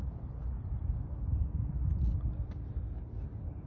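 Low, uneven outdoor rumble with a faint steady hum in the middle.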